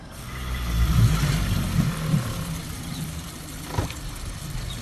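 Suzuki 90 four-stroke outboard on a small Boston Whaler running and getting louder about a second in as the boat pulls away. A single sharp knock comes about four seconds in.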